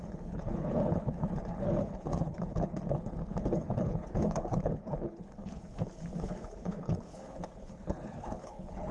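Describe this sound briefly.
Mountain bike riding down a rocky trail: a continuous rumble of tyres over stones and dirt, with frequent sharp clicks and rattles from the bike jolting over rocks.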